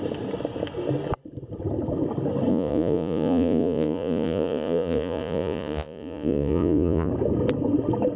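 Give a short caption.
Muffled underwater ambience picked up by a camera in its housing: a low water rumble with gurgling. The level and character change abruptly several times.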